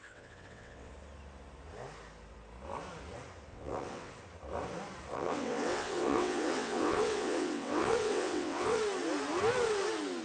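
Two Kawasaki inline-four sport bikes, a Ninja ZX-25RR and a ZX-4RR, idling and then revved in repeated throttle blips. The blips come faster and overlap from about five and a half seconds in, each a high-pitched four-cylinder rise and fall, and die away near the end.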